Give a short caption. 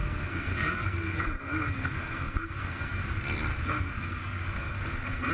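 Motocross bike engine revving up and down again and again as the rider works the throttle and gears around the track. It is heard from a helmet camera, with wind rushing over the microphone.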